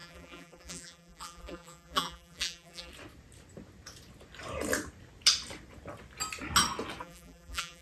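Eating sounds at a meal: metal spoons clinking against ceramic soup bowls, with short chewing and sipping mouth noises, as a few separate clicks spread through.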